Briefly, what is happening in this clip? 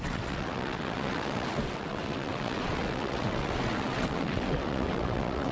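Whitewater rapids rushing and splashing steadily around a kayak as it runs through a rapid, heard close up from the boat itself, with spray and wind hitting the microphone.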